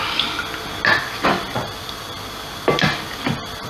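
A ladle knocking lightly against a glass mixing bowl while stirring crêpe batter: a few short clicks, the sharpest about a second in and near three seconds.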